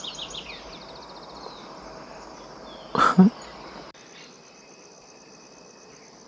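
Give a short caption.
Wild birds calling over a faint steady hiss.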